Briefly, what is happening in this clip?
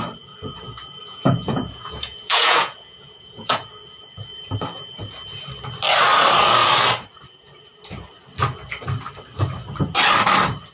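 Packing tape pulled off its roll in three harsh rasping strips.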